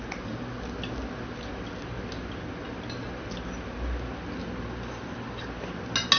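Forks and spoons clicking and scraping against glass plates of noodles, with scattered light clinks and two sharper ones about six seconds in.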